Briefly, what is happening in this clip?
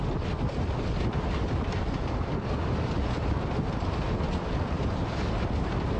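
ALCO HBU-20 diesel locomotive under way, a steady loud rumble of engine and running gear with heavy wind buffeting the microphone.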